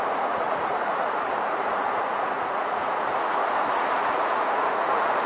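Steady road noise of a Ford Maverick pickup towing a travel trailer on wet asphalt: an even tyre hiss with no distinct engine note, cutting off abruptly at the very end.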